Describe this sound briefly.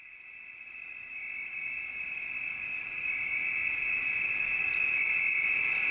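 Crickets trilling in a steady high chorus, fading in and growing gradually louder.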